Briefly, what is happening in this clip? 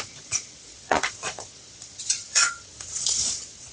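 Bookbinding awl piercing sewing holes through folded paper along a plastic hole guide: a run of irregular sharp clicks and pops, with paper rustling and sliding in between.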